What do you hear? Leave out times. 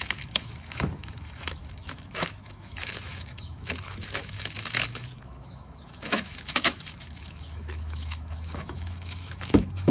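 Scissors snipping and hands tearing and peeling plastic wrap and foam packing off a carbon-fibre trunk lid, with irregular crinkles, snaps and crackles.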